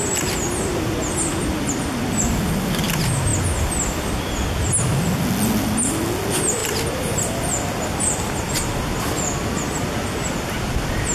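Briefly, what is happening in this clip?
Thin, high chirps from small birds in the trees, coming in quick irregular runs.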